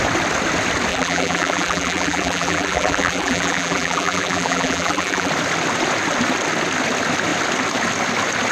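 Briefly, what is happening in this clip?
Shallow stream water flowing steadily over rocks.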